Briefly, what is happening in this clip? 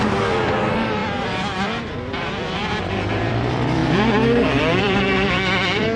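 Small 65cc two-stroke motocross bike engine revving up and down as it is ridden round a dirt track, its pitch rising and falling with throttle and gear changes.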